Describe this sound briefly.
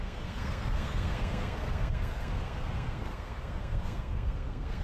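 Strong wind buffeting the microphone in gusts, over small waves washing onto a pebble beach of a calm sea.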